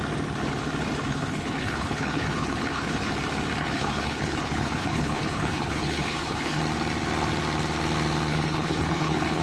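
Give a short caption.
Antique farm tractor's engine working hard under load while pulling a weight-transfer sled at a tractor pull. Its revs climb slowly and it gets louder.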